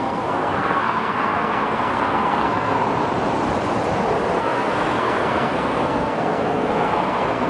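Steady rushing noise of road traffic, cars driving along the road, with no clear single pass-by standing out.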